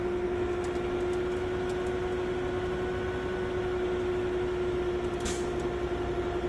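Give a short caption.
A rotator tow truck's engine and hydraulic winch system running steadily under load, with a constant whine while the winch pulls a stuck semi-truck forward.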